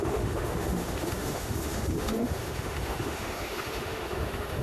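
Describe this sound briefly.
Wind rushing over the microphone of a moving bicycle, over a steady low rumble.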